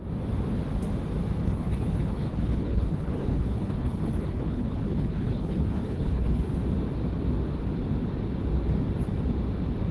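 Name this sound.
background noise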